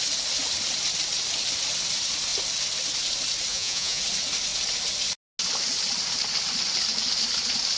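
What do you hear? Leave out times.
Steady hiss of a small waterfall pouring into a shallow pool, with a light slosh of water.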